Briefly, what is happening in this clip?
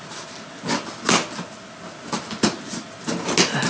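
Cardboard box being cut open with a small cutter: irregular scratches, taps and clicks on the cardboard and packing tape.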